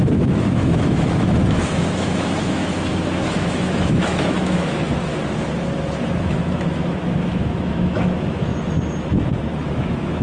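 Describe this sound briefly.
Diesel engines of demolition excavators running steadily, mixed with a few sharp knocks and cracks of concrete being broken off and falling as a high-reach demolition excavator works the upper floors of a concrete building. Wind rumbles on the microphone.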